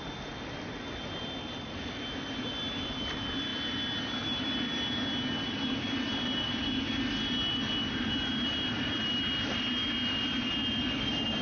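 Jet airliner approaching low overhead, its engines growing steadily louder: a high whine over a low rumble.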